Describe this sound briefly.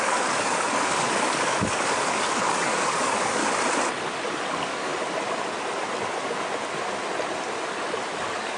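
Shallow rocky stream rushing and babbling steadily.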